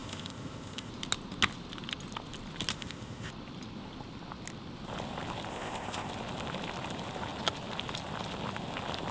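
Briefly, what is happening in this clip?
Canister gas stove burner running with a steady hiss while the water in its pot boils hard, with scattered pops and crackles.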